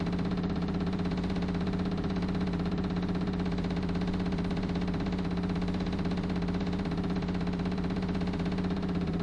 Kalamaja, Tallinn, Estonia - Vibrating window
Kitchen window suddenly started to vibrate by itself..
8 May 2015